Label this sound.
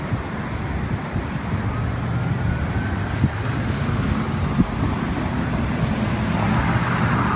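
floodwater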